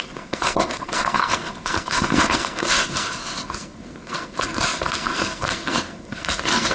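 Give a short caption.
Cardboard mailer being torn open by hand in close-up, with sharp rips and clicks and stretches of tearing and crinkling paper.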